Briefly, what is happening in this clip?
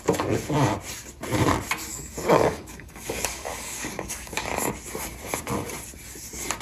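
Hands rubbing and smoothing self-adhesive wood-grain contact paper down onto a metal tree collar, in faint, irregular strokes with a few louder swipes, working out wrinkles along the seam.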